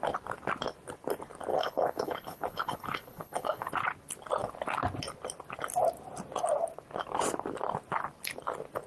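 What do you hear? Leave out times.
Close-miked chewing of rosé tteokbokki, the rice cakes chewed in the mouth, with many short sharp clicks throughout.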